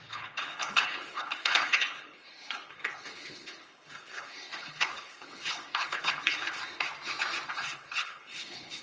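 Hands working a brass drain valve on a heating return pipe, the valve used to top up the heating system's pressure: irregular scraping, rubbing and clicking of metal fittings.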